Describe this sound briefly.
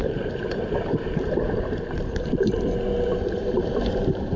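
Water sounds heard through an underwater camera.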